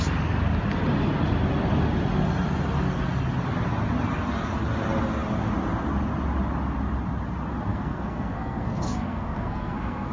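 Steady rumble of road traffic in the open air, easing off slightly toward the end, with two short crisp ticks, one just after the start and one near the end.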